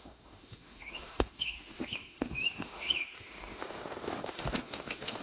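Scattered knocks of horse hooves stepping about on the ground. A bird chirps four times, quick high notes, a second or two in.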